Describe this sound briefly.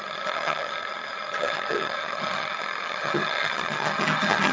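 Household handling noises: a few scattered light knocks.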